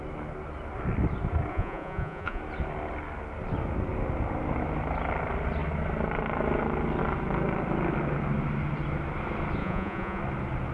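Police helicopter flying overhead: a steady rotor and engine drone that swells to its loudest a little past halfway.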